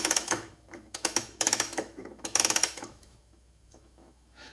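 Small mechanism on a wall-mounted assemblage artwork worked by hand, giving rapid clicking in three short bursts over the first three seconds, followed by fainter handling sounds.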